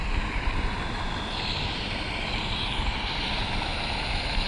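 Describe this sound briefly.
Wind rumbling on the microphone over steady outdoor hiss.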